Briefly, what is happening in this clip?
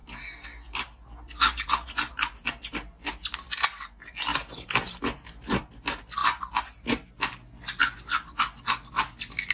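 Crunching and chewing of a green, bell-pepper-shaped block of ice, bitten off mouthful after mouthful: dense crackling snaps close to the microphone, with a couple of short pauses.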